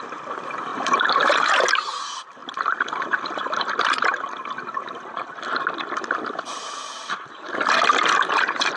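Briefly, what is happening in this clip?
Scuba diver breathing through a regulator underwater.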